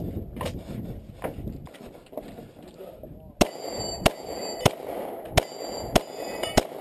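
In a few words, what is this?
gunshots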